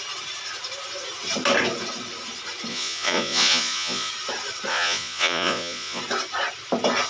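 Wooden spatula stirring yogurt into masala in a nonstick wok, with three loud knocks against the pan about two seconds apart, then quicker, softer scraping strokes near the end.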